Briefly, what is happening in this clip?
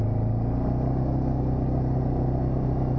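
ATV engine running steadily under way.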